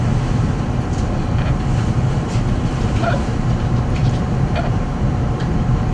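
A single sharp click as the benchtop autoclave's door is latched shut, followed by a few faint small knocks over a steady low room hum.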